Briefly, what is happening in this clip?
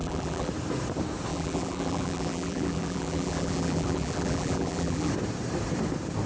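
Steam-hauled train running along the line, heard from a carriage window just behind the locomotive, with heavy wind buffeting the microphone.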